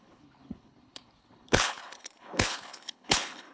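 Three shotgun shots fired at ducks in quick succession, a little under a second apart, each trailing off briefly.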